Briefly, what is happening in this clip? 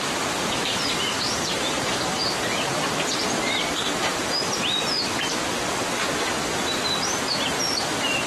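Male Daurian redstart chattering softly: a long run of short, high chirps and ticks, faint over a steady background hiss.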